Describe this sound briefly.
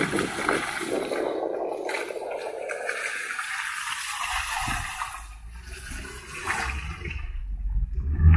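Land Rover Defender 110 on all-terrain tyres churning and splashing through a wet, muddy rut.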